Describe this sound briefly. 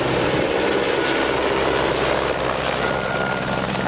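Helicopter engine and rotor running, loud and steady with a high whine over a low drone.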